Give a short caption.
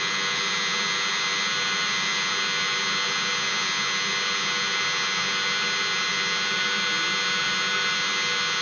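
Mercedes Sprinter's diesel-fired auxiliary block heater still running after being switched off, in its after-run cool-down: a steady whine of its combustion-air blower with several constant tones, no change in pitch or level.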